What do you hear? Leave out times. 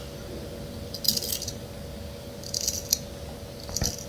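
Freshly honed Vincent Intrépide French straight razor shaving whiskers in four short strokes, each a faint, high, crackling rasp of the edge cutting stubble. The razor "sings", the sign of a keen edge that cuts well.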